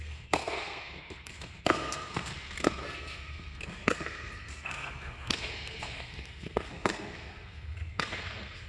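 Pickleball rally: paddles striking the hollow plastic ball with sharp pops about once a second, each followed by a short echo in the large court hall.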